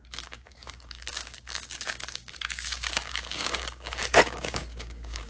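Foil wrapper of a trading card pack crinkling and tearing as it is pulled open by hand: scattered crackles at first, growing denser and louder from about one and a half seconds in, then dying away near the end.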